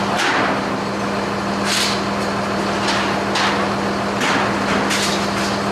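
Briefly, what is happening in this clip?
Truck-mounted mobile crane's diesel engine running steadily, with sharp knocks from the steel ride parts being worked on.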